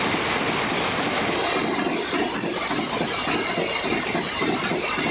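Empty freight box wagons rolling past close by: the steady, loud noise of steel wheels running on the rails.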